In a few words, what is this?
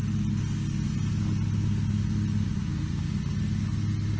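engine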